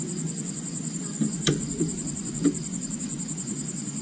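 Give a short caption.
Crickets chirring steadily in the background over a low steady hum.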